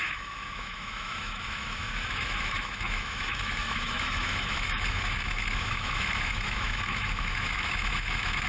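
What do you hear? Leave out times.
Suzuki V-Strom 650 motorcycle's V-twin engine running on the move along a dirt road, mixed with steady wind rush on the microphone.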